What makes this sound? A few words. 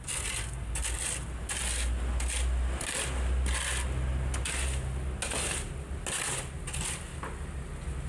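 gravel crunching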